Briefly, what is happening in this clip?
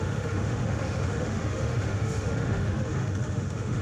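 Boat motor running steadily at a low idle, a continuous low-pitched hum.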